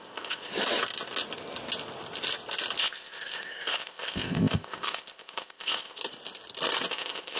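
Foil Pokémon card booster pack being torn open and crinkled, a run of irregular crackles.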